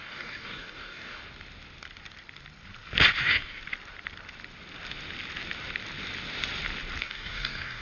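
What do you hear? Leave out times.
Rushing hiss of a rider carving through deep powder snow, swelling and fading with each turn, with wind rushing over the body-worn camera's microphone.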